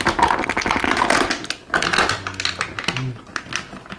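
Clear plastic blister packaging crinkling and clicking as it is handled and an action figure is worked out of it, busiest in the first two seconds and sparser after.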